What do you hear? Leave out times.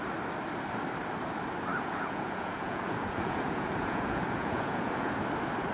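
Ocean surf breaking and washing in a steady roar of noise, with some wind on the microphone.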